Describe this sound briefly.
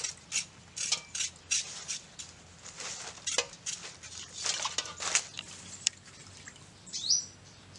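Water splashing, dripping and trickling in irregular bursts as pieces of raw cow leg and tail are washed by hand in a pot and rinsed with water poured from a cup.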